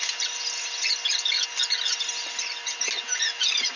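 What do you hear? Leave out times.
Sock-covered covering iron rubbed and pressed over plastic covering film on a model airplane wing, with squeaky rubbing and crackling of plastic film.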